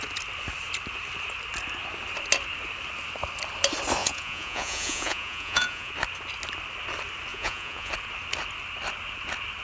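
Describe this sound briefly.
Eating at a shared griddle: many short clicks of wooden chopsticks on a cast-iron cauldron lid and rice bowls, mixed with chewing, over a steady high hiss.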